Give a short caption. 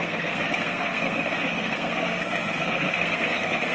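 Caterpillar D7H Series II crawler dozer's turbocharged six-cylinder diesel running as the machine drives and turns on its tracks.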